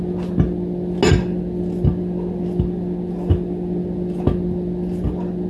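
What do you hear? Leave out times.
A banana being sliced with a kitchen knife over a glass dish.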